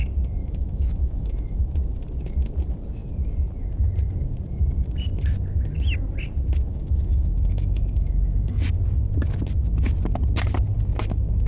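Ducklings pecking at rice grains on sandy ground: scattered small clicks that come thicker in the last few seconds, with a few faint short chirps, over a low steady rumble.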